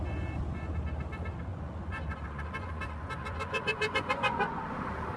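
A vehicle horn tooting in a rapid string of short beeps, faint at first and loudest about three and a half to four and a half seconds in, over the rumble of passing traffic.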